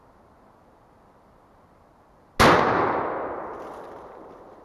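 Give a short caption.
A series of high, thin, drawn-out whistles of the kind used to call hazel grouse, five in all.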